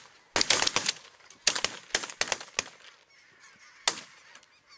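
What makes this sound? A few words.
shotgun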